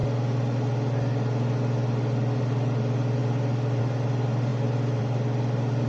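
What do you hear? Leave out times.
A steady, unchanging low mechanical hum of a running kitchen appliance motor.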